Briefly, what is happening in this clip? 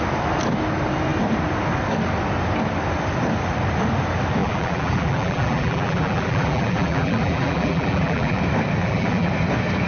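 Vintage passenger coaches behind a steam locomotive rolling past on a curve.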